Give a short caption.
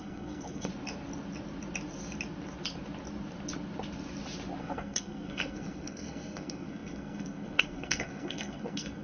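Close-miked chewing of a firm, chewy green-grape ball jelly, with scattered wet mouth clicks and smacks as the gel is worked between the teeth.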